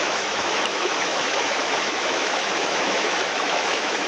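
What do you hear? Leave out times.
Fast, shallow creek water rushing over riffles: a steady, fairly loud rush of moving water.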